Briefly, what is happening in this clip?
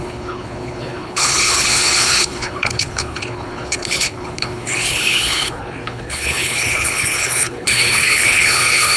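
Electric power sander with a high whine, a carved wooden cup pressed against its sanding pad.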